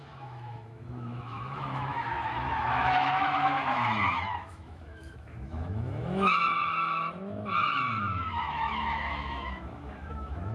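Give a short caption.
Toyota MR2's four-cylinder engine revving up and down through a drift session.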